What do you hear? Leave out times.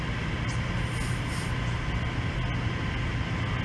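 A steady machine hum with a few constant tones, unchanging throughout.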